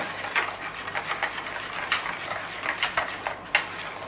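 Wire whisk beating a thin ketchup-and-sorrel sauce in a plastic bowl: a rapid, uneven run of light clicks against the bowl with liquid swishing.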